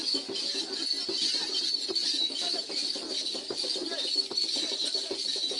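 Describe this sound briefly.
Dance rattles and jingles shaken continuously in a dense clinking wash, with a crowd's voices underneath.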